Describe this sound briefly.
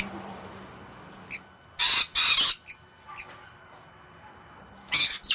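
Rainbow lorikeets screeching.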